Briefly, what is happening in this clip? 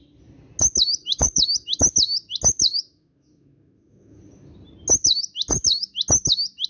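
Cinereous tit (gelatik batu) singing: bursts of four or five quick, sharp whistled notes, each falling in pitch.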